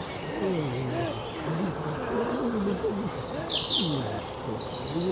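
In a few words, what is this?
wildlife ambience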